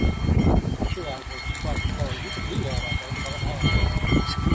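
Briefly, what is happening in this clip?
Outdoor background of a waiting crowd talking at a distance, with wind on the microphone and the faint sound of a distant steam locomotive approaching slowly.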